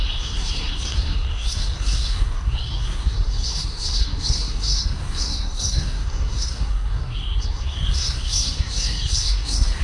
Friedhof Columbiadamm, Berlin - cemetery, spring ambience
Berlin, Alter Garnisonsfriedhof, cemetery ambience in early spring, birds, deep drone of near and distant traffic, cars, aircrafts, trains
(SD702, DPA4060)